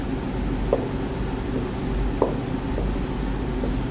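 Dry-erase marker writing on a whiteboard, faint, with two short squeaks of the tip, about a second in and again past two seconds.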